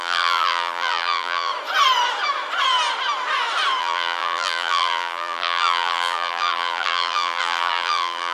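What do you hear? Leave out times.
A flock of birds chirping and calling: many short, overlapping chirps in a steady, dense chorus.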